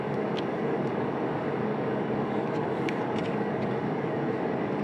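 Steady machinery hum and hiss of a plastics factory floor, with a few faint ticks.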